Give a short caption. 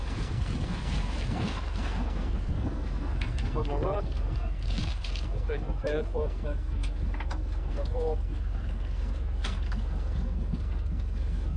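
Steady wind and water noise aboard a sailboat under way, over a constant low drone.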